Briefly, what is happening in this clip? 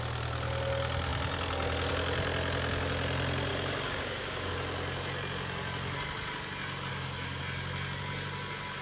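Linde H25 diesel forklift's engine running as the truck drives and manoeuvres, its note rising and falling with the throttle. A few sharp clicks sound along the way.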